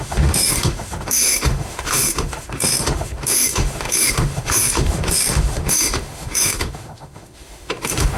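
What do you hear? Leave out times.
Ratchet wrench clicking in a steady run of strokes, with a couple of short pauses, as it turns the forcing screw of a bushing removal tool that presses a bushing out of a power steering rack-and-pinion housing.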